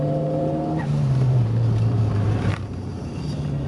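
Car engine running at low, steady revs; its pitch eases slightly lower about one and a half seconds in. A brief rush of noise comes near the three-second mark.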